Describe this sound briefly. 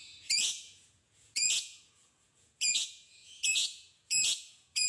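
Fischer's lovebird giving its long ngekek.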